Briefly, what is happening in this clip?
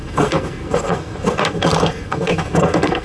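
Plastic spring clamps being squeezed open and snapped onto a wooden ring on a sheet-metal duct flange. There are a few light clicks.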